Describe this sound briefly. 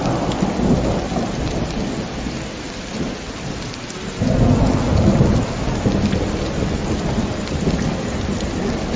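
Thunderstorm with steady falling water and rumbling thunder.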